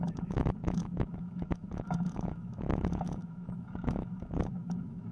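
Bicycle riding over rough, cracked asphalt: a steady rolling rumble with frequent sharp knocks and rattles as the wheels hit bumps.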